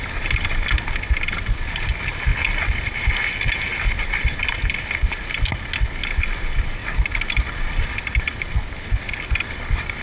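Downhill mountain bike rolling over rough ground, heard through a chest-mounted GoPro housing: a continual run of low knocks and rattles, with one sharp knock about five and a half seconds in.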